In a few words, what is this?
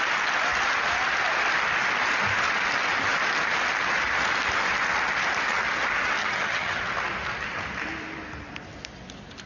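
crowd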